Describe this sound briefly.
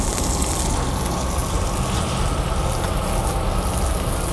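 Steady sizzling hiss of pork pieces grilling on a tabletop barbecue grill, their fat dripping onto the heat.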